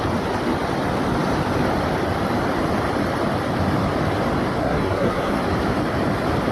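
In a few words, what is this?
river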